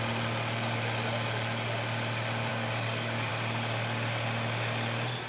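A red International Harvester farm tractor's diesel engine running hard and steady at full load while pulling the weighted brake sled. Its note drops away about five seconds in as the pull comes to a halt.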